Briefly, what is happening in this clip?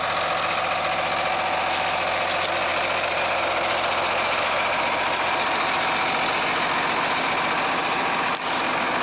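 John Deere four-wheel-drive tractor's diesel engine running steadily close by, a loud, even hum.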